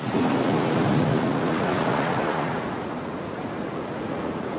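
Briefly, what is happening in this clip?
Ocean waves rushing.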